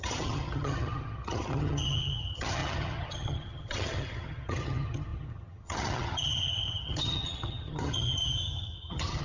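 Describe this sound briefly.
Badminton rally on a wooden indoor court.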